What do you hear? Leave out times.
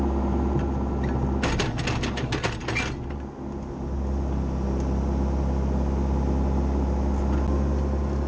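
Machine engine running a 600 mm hydraulic auger drilling post holes, its note shifting up and down in steps.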